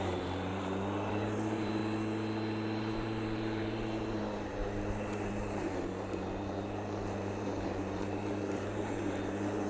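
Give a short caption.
TACKLIFE 10-amp corded electric lawn mower running under load, its motor and blade giving a steady hum as it cuts and mulches grass with the collection bag off.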